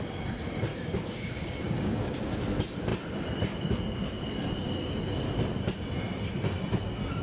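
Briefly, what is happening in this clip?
A train running past on the track, its wheels clattering steadily over the rail joints.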